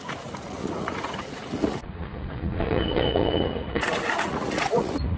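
Downhill mountain bikes rattling and knocking down a long wooden staircase, getting louder as the riders come closer, with a brief high squeal about three seconds in.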